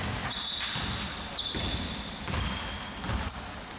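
Basketball being dribbled on a hardwood gym court, with irregular thuds and the high squeaks of sneakers on the floor.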